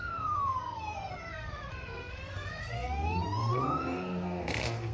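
Fire truck siren wailing through one slow fall and rise in pitch. Over the last two seconds a heavy truck engine revs up with rising pitch, and a short sharp hiss comes near the end.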